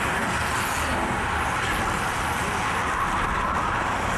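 A pack of road racing bicycles passing close by at speed, a rushing noise of tyres and wind that swells as the bunch goes past.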